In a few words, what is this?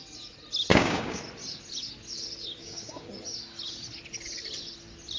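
pigeons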